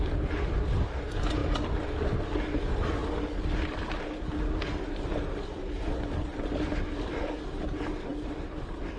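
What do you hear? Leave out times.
Mountain bike ridden fast along a dirt trail: a steady hum under continuous rumble and rattling, with sharp knocks from the bike over bumps.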